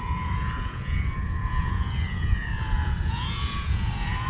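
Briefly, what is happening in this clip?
Electric motor and propeller of a Dynam Cessna 188 radio-controlled model plane whining in flight, its pitch rising and falling as it flies about.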